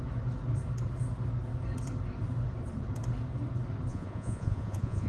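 Computer mouse clicking a handful of times, scattered about a second apart with some quick double clicks, over a steady low hum.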